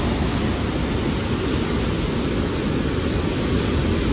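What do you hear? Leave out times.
Rushing whitewater of a high river pouring through a dam's spillway gates and churning in the rapids below, a steady loud rush.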